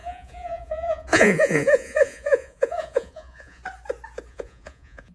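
A person laughing: a high held vocal sound, then a loud burst of laughter about a second in that trails off in a string of short ha-like pulses.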